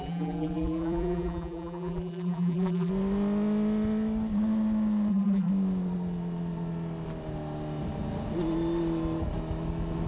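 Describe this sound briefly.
Sport motorcycle engine running hard through a series of curves, its pitch rising and falling several times as the throttle opens and closes, with wind rushing past.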